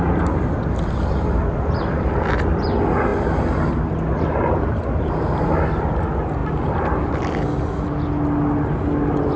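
Steady, even rumble of an airplane passing high overhead, with faint engine tones coming in partway through.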